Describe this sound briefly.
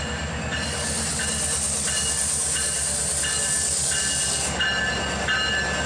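Virginia Railway Express MP36PH-3C diesel locomotive passing at close range as its commuter train pulls into the station, the engine running with a steady low drone.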